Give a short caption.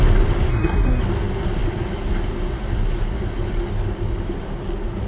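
Bicycle riding on a paved street, with steady wind and road rumble on the mic, louder over the first part.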